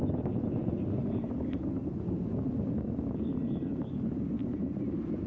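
Distant rumble of a United Launch Alliance Atlas V 541 rocket in ascent, its RD-180 main engine and four solid rocket boosters heard as a steady low rumble from miles away, with wind on the microphone.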